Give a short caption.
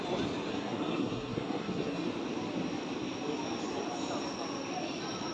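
Passenger train coaches rolling slowly along a station platform, with a steady running rumble of wheels on rail heard through an open coach doorway and crowd voices from the platform.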